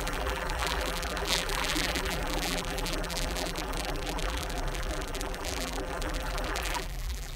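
Water spraying from a garden hose pistol nozzle onto a freshly waxed car hood, a steady hiss and spatter of water on the paint. The spray cuts off suddenly near the end.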